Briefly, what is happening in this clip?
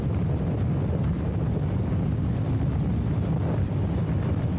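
Motorcycle ridden steadily along a gravel road: a constant engine drone mixed with wind rush on the microphone.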